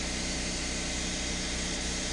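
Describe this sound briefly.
Air compressor running steadily with a fast, even pulse.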